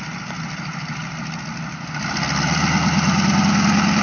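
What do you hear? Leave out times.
North American T-6 Texan's Pratt & Whitney R-1340 nine-cylinder radial engine and propeller running as the plane taxis toward the listener.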